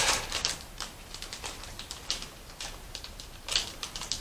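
Plastic snack wrappers crinkling and rustling as they are handled, in short faint crackles, louder in the first half-second and again a little before four seconds in.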